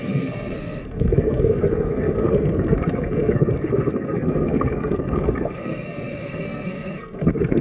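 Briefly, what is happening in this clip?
Scuba diver breathing through a regulator underwater.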